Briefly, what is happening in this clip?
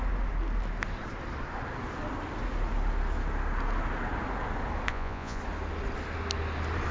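Street traffic noise: cars passing on the road, swelling and fading several times over a heavy low rumble.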